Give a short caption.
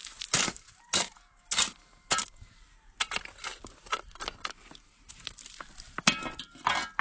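Pickaxe chopping into stony soil: irregular sharp strikes with cracking and clinking of stones and earth breaking loose.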